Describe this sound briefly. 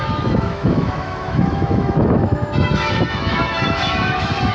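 Church bells ringing a peal, one stroke after another in quick succession, their tones ringing on and overlapping.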